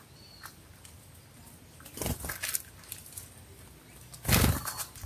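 Near-quiet background broken by two brief wing flutters of small birds landing, about two seconds in and again, louder, near four and a half seconds in.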